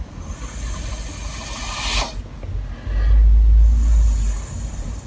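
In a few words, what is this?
breathing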